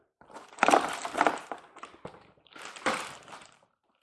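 Clear plastic wrapping crinkling and cardboard rustling as a boxed model train car is lifted out of a shipping carton. The sound comes in two bursts, about half a second in and again about two and a half seconds in.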